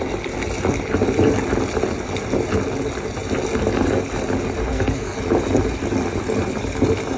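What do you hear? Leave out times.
Water running from the tap into a bathtub covered in bubble-bath foam: a steady rush of filling water with the fizz of bubbles.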